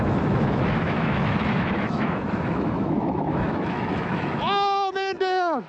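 Wind buffeting the helmet camera's microphone while riding a Sur-Ron electric dirt bike along a dirt track. Near the end a person gives a long, loud yell that drops in pitch as it ends.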